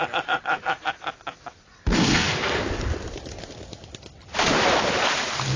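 Two loud gunshots about two and a half seconds apart, each trailing off in a long echo. Before them, a rapid run of short pulsed calls fades away.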